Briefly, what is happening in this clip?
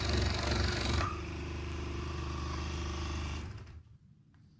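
Electric scroll saw cutting through a 20 mm fir block with an omnidirectional blade, its blade stroking rapidly and evenly.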